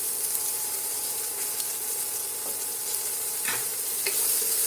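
Diced raw poblano pepper, onion and garlic sizzling steadily in a little oil in a frying pan, with a wooden spoon stirring and scraping the pan a few times in the second half.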